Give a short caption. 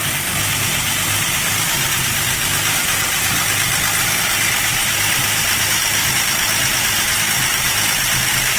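Armstrong Siddeley Sapphire 346 straight-six engine running steadily on a test stand.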